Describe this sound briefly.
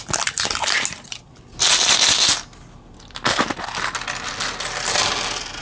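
Small plastic building bricks clicking and clattering as they are handled and snapped together.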